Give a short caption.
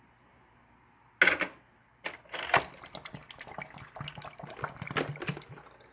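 Water poured from a glass into a Keurig coffee brewer's water reservoir, with sharp plastic clicks and knocks as the reservoir lid and brewer handle are handled.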